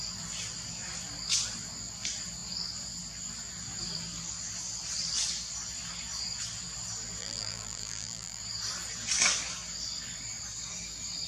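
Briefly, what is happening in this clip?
Steady high-pitched drone of insects, with a few brief sharp sounds cutting through it.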